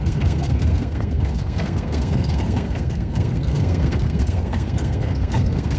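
Engine and road noise of a moving vehicle: a steady low rumble with frequent small knocks and rattles.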